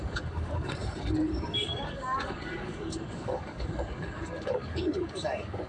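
Steady engine and road rumble heard from inside a moving vehicle's cabin, with indistinct voices over it.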